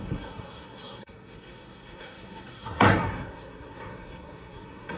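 A few low thumps at the start, then one loud bang about three seconds in that dies away over about half a second.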